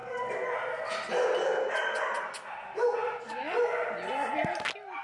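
Shelter dogs barking, yipping and howling in the kennel runs, several calls overlapping, with held howl-like notes up to a second long. There is a sharp knock about four and a half seconds in.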